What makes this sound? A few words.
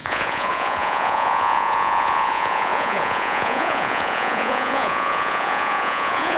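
audience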